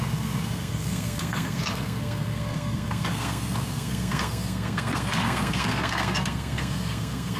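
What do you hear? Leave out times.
Diesel engines of working hydraulic excavators running steadily, with a yellow long-reach excavator nearest.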